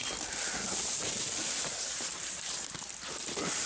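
Crumpled brown packing paper crinkling and rustling as a box of parts is unpacked by hand, with louder crunches about a second in and near the end.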